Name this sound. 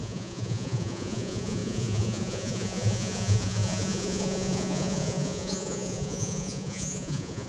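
vehicle engine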